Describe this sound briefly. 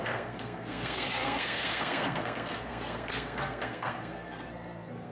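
Handling noise from a patient lift.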